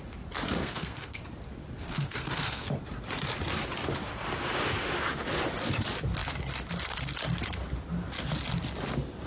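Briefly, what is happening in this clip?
A cat toy's crinkly strip rustling and crinkling in irregular bursts as a kitten bats, bites and kicks it.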